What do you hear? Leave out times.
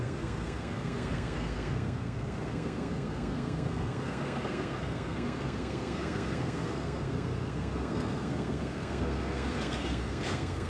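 Motorcycle riding in heavy traffic, its engine and road noise steady throughout, with large trucks running close alongside as it passes them.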